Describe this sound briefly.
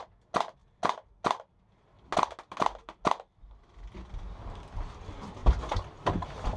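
Gas blowback airsoft gun firing on green gas.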